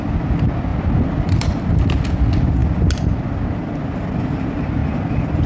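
Wind rumbling on the microphone, with a handful of sharp clicks from lipstick tubes being handled and turned in the fingers, bunched about one and a half to two and a half seconds in.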